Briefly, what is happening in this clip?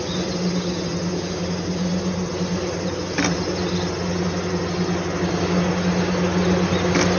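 Insects buzzing and chirping steadily, over a low steady hum that grows slightly louder.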